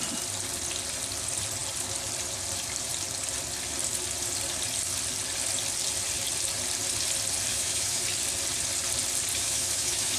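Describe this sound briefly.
Pieces of meat deep-frying in hot oil in a frying pan.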